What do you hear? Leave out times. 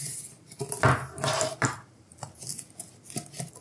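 Handling noise from a ribbed CPAP hose and its 22 mm rubber connectors being pulled free and coiled up: scattered clicks and knocks of plastic with brief rustles and rubbing.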